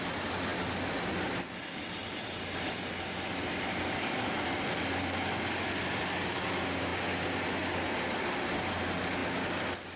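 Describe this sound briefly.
Taiwan Railway DR2900/DR3000 diesel multiple unit train pulling into a station: a steady drone of the underfloor diesel engines and the rumble of wheels on rail as the carriages pass.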